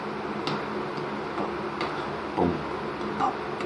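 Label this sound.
knocks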